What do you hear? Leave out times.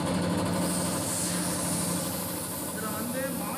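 Two-stage reciprocating air compressor, belt-driven by an electric motor, running steadily with a loud, even hum.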